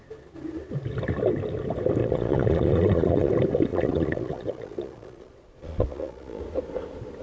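Scuba diver's exhaled air bubbling out of a regulator underwater: one long exhale of about four seconds, then a shorter, weaker bubbling near the end.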